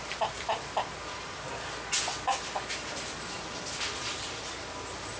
寮北巷, Houliao - in the Little Village
Chicken sounds, Dogs barking, Birdsong, Distant factory noise, Zoom H6